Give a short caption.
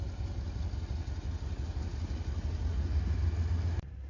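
A Pinzgauer 710M's air-cooled engine is heard loud and close as the truck is driven, a heavy rumble whose pitch rises and falls with the throttle.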